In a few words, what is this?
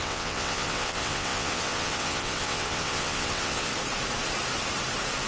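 rain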